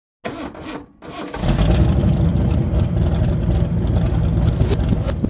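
A car engine starting: a short burst of sound, a brief pause, then the engine catching about a second in and running loudly and steadily.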